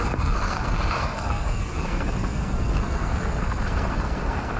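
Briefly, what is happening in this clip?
Mountain bike rolling along a rough trail: steady noise of the tyres on the ground with a low rumble of wind buffeting the action camera's microphone.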